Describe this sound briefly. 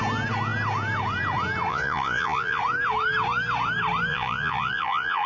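Fire engine siren.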